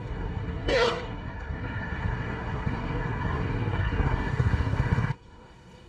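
A vehicle horn gives one short toot about half a second in. Over it a motor vehicle's engine runs, growing steadily louder until the sound cuts off abruptly near the end.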